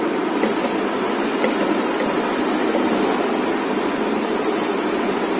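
Steady low background noise with sparse faint clicks of fingers mixing rice and of chewing. A few faint, short, falling high chirps come at intervals over it.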